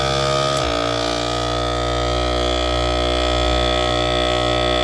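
Countertop vacuum sealer's pump motor running as it draws the air out of a freezer bag, with a steady hum whose pitch rises slowly until a click about a second in, after which it runs at an even pitch.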